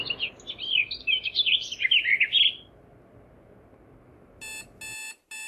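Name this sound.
birds and phone alarm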